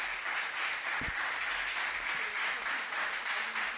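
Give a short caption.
Audience applauding steadily.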